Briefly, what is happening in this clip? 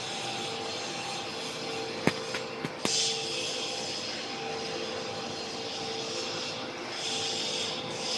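Plastic film screw-press squeezer (dewatering machine) running steadily with a constant hum and hiss.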